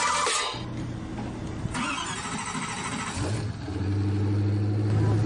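Supercar engine running, with a change in engine note about two seconds in. From about three and a half seconds it settles into a steady low idle.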